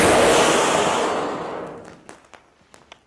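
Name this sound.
fountain firework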